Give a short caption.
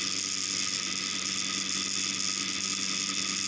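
A vehicle's engine running steadily while driving along a road.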